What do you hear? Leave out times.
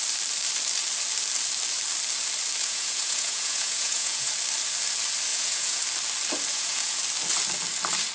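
Diced bologna, carrot, onion and jalapeño sizzling steadily in a nonstick frying pan.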